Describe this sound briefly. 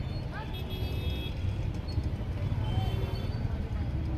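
Gridlocked street traffic of auto-rickshaws and cars, engines running in a low steady rumble, with vehicle horns honking several times and a crowd of voices talking.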